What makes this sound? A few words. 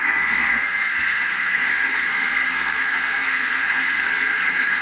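food processor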